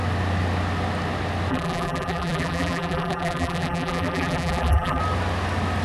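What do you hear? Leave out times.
Tugboat diesel engines running with a steady low drone, and a faint high beep repeating intermittently in the background.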